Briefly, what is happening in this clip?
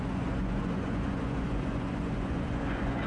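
EMD GP38-2 diesel locomotives idling with a steady drone.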